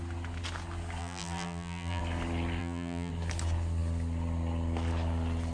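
Motorcycle engine running at low, fairly steady revs, its pitch shifting a little and growing slightly louder about three and a half seconds in.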